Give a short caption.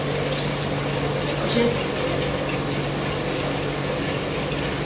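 Room tone with a steady low hum.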